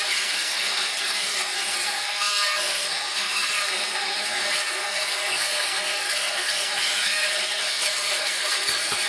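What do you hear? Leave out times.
Oscillating multi-tool with a 1.7 mm diamond grout-removal blade grinding out old grout between floor tiles: a steady pitched grinding.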